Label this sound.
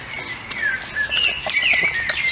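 bird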